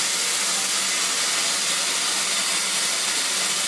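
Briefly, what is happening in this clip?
A JNR Class C11 tank steam locomotive hisses steam steadily.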